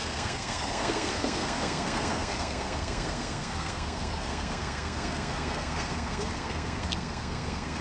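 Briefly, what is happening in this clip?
Small motor cruiser's engine running steadily as the boat pulls away, with the churn of its propeller wash.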